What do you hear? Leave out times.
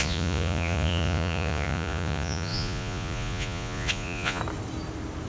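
A knife cutting into a peeled cassava root held in the hand.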